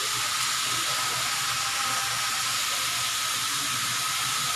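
Chicken sizzling steadily on a grill: an even, unbroken hiss with a faint steady tone running beneath it.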